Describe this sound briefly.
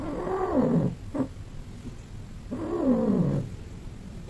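Persian cats yowling during mating, the male mounted on the female in heat.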